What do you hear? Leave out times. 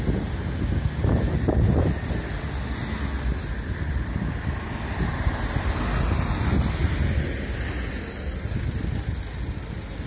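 Town street traffic: cars driving past.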